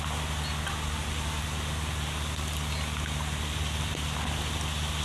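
Food sizzling faintly in a pan over a campfire, with scattered crackles and clicks from the fire and a wooden spoon against the pan, a louder knock right at the start and another about four seconds in. A steady low hum runs underneath.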